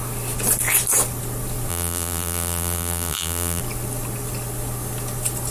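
Wet, squishy bites and chewing of juicy ripe melon flesh, loudest about a second in. A single sharp click of the mouth comes a little after three seconds.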